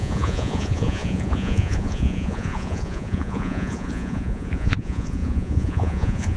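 Kayak paddle strokes: the blade dipping and pulling through the water, with scattered drips and small splashes, over a steady low rumble.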